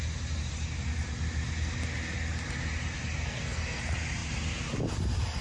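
Road traffic: a steady low rumble, with the hiss of a passing car's tyres swelling and fading in the middle.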